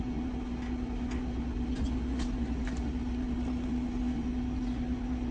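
Steady machine hum with one constant low tone, from running cafe equipment, with a few faint light clicks.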